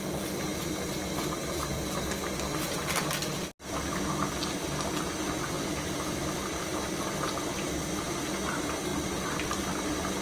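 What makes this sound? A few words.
boiling pot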